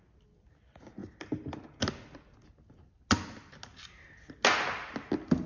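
Clicks and knocks from handling a polymer Roni pistol-carbine conversion kit while a retaining pin is pushed out with a small metal tool. A few light taps come first, then sharp clicks about halfway through and near the end, the last followed by a short scrape.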